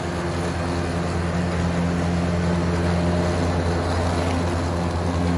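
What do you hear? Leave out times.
John Deere 2025R compact tractor's three-cylinder diesel engine running steadily under load, driving a Frontier GM1072 finish mower through the PTO as it cuts grass.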